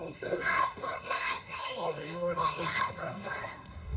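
A young child vocalizing in a high voice, the pitch sliding up and down with no clear words.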